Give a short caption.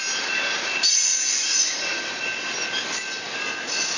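Double-stack intermodal freight cars rolling past: steady rumble and rattle of steel wheels on the rail, with a thin, steady high-pitched squeal from the wheels.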